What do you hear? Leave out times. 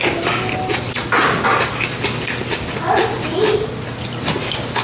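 Eating sounds: chewing and lip smacks, with scattered light clicks of wooden chopsticks and a wooden spoon against a ceramic bowl.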